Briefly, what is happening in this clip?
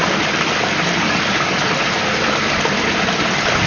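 Steady running and trickling water of a koi pond, with a few faint clicks scattered through it.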